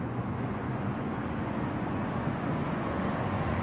El Colegio Rd, Goleta, CA, USA - Traffic, Birds, Morning Sounds
Just outside the Westwinds apartment is a big cross street as well as a bus stop. There's a lot of traffic and bus noises, as well as some birds cawing and chirping. A plane also flies by at some point.
California, USA, 24 October 2019, 08:33